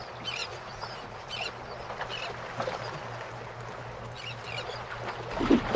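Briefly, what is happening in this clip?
Birds chirping in short scattered calls over a steady wash of outdoor noise.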